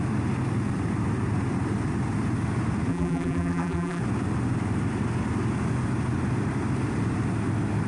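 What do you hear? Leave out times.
Steady engine drone with a continuous rushing noise underneath, from a tractor pulling a propane flame weeder with a full row of burners lit.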